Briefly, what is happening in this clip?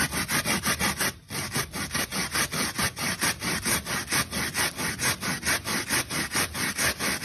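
Young coconut flesh grated by hand on a flat metal grater.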